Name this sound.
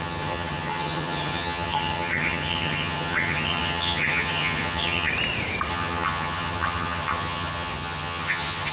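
rain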